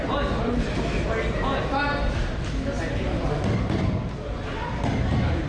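Steady crowd chatter in a large gym hall with a short shout about one and a half seconds in. Four sharp thuds, in two quick pairs near the middle, come from the boxers in the ring: gloved punches landing or feet on the ring canvas.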